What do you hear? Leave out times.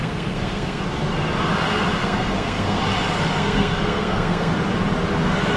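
Street traffic heard through a window screen.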